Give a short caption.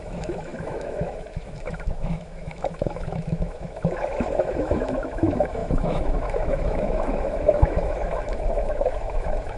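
Underwater water noise picked up by a GoPro in its waterproof housing while snorkeling: steady low gurgling and bubbling with scattered small clicks.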